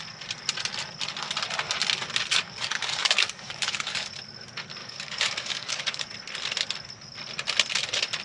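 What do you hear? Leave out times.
Plastic window tint film crinkling and rustling in irregular bursts as it is handled and positioned against a truck's side window glass.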